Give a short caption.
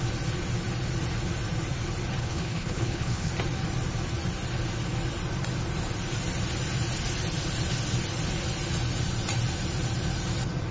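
Spice paste of onion, garlic and green chilli with turmeric frying in oil in a pan, sizzling while a spatula stirs and scrapes it, with occasional light clicks. A steady low hum runs underneath.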